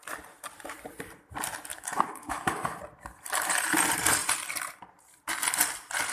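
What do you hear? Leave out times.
Cardboard Lego set box being opened by hand and its plastic bags of bricks crinkling and rattling as they are pulled out and handled.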